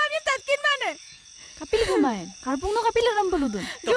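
A chorus of frogs calling close by: short croaks that rise and fall in pitch in quick runs, then a couple of longer, falling calls in the second half. A steady, high insect trill runs underneath.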